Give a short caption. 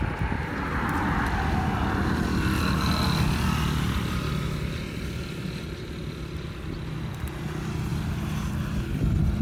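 A motor engine running steadily.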